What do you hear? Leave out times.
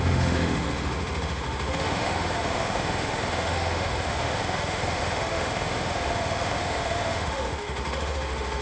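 Hero Passion Pro BS6 motorcycle's fuel-injected single-cylinder engine idling steadily.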